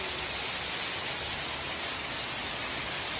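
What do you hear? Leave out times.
Heavy rain pouring steadily on trees and roofs, a constant even hiss.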